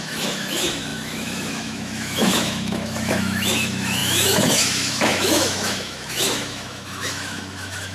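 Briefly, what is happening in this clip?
Radio-controlled monster truck driving hard on a smooth concrete floor: its motor whining up and down in pitch and its tyres squealing, with repeated sharp knocks and clatters from landings and tumbles.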